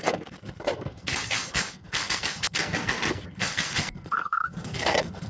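A corded power drill driving screws into pine battens in short irregular bursts, with clatter from handling the wood. A brief high tone sounds about four seconds in.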